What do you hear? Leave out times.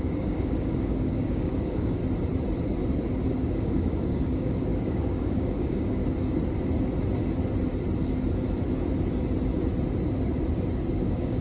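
Airbus A320 cabin noise on final approach: a steady low rumble of the jet engines and airflow, with a steady hum underneath.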